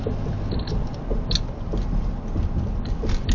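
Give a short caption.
Car driving noise picked up by a dashcam inside the cabin: a low road and engine rumble with frequent small clicks and rattles.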